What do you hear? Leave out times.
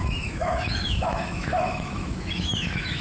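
Birds calling.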